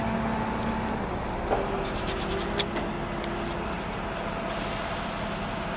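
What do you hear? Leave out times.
Mobile crane's engine running steadily, its pitch stepping up and down several times as the crane works. A few sharp knocks stand out over it.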